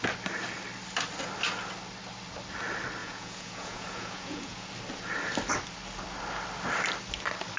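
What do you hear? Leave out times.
Irregular sharp clicks and knocks of a VGA cable and its plug being handled by a baby and tapped against a cabinet.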